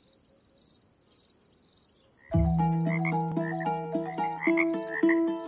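A night soundscape: insects keep up a pulsing high chirp, about four pulses a second. About two and a half seconds in, a loud chorus of croaking frogs starts in repeated pitched calls over a low hum, and the insect chirping carries on beneath it.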